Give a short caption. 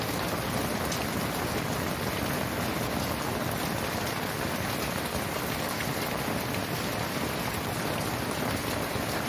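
Heavy downpour of rain, a steady, even hiss with no letup.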